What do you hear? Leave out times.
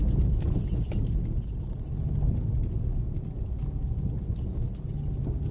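In-cabin sound of a 2014 Subaru XV Crosstrek's flat-four engine driving slowly over a rough dirt road.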